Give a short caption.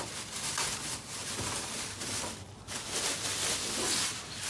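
Plastic protective wrapping crinkling and rustling as it is pulled off a car's wiring harness.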